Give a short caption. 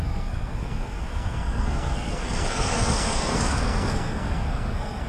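Wind buffeting the microphone of a moving rider, a steady low rumble, with a motorhome passing close by.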